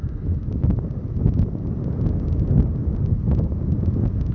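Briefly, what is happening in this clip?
Wind buffeting the microphone: a steady low rumble.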